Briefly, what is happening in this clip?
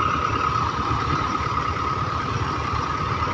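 Heavy diesel engines of a JCB backhoe loader and a farm tractor running steadily at low speed, with an even low throb and a steady whine over it.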